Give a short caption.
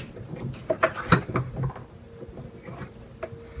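Bench vise being worked to clamp a plastic tubing connector: small metallic clicks and rattles as the handle is turned.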